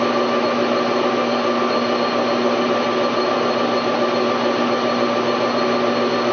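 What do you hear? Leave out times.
Metal lathe running steadily as its cutter takes light finishing passes to turn a taper on a copper tip. Its motor and drive hum with a few constant tones.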